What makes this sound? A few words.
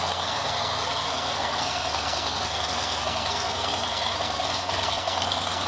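motorcycle engine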